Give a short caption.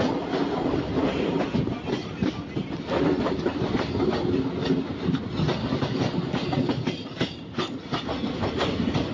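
Express train coaches running at speed, heard from an open coach doorway: a steady rumble of steel wheels on the rails with a dense clickety-clack clatter and rattling of the coach.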